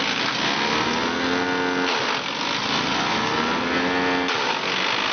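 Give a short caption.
Agrinova Zakandra drum wood chipper's engine running at full throttle while chipping branches.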